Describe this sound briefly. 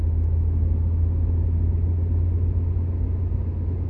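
A stock 1984 Mazda 929 hatchback's engine and road noise heard inside the cabin while cruising: a steady low drone.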